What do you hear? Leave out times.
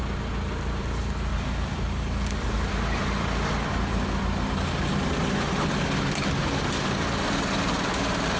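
VW 1.9 TDI (AFN) four-cylinder turbodiesel idling steadily at about 1000 rpm, heard first from inside the cabin.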